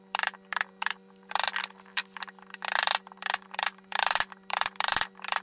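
A hand-pushed wood chisel cutting and paring inside a mortise, a quick series of short crunching strokes, about two or three a second, as the blade shears the wood fibres.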